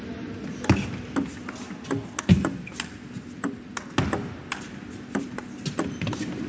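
Table tennis rally: the celluloid-type ball clicks sharply off the rubber bats and bounces on the table, hit after hit, starting about a second in.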